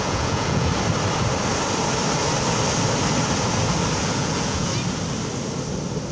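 Ocean surf breaking and washing up a pebble beach, a steady rush that swells over the first few seconds and eases off near the end.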